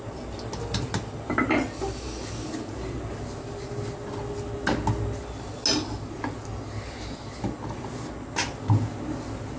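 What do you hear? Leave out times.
Dough being rolled out with a wooden rolling pin on a wooden board: a handful of sharp wooden knocks and clicks.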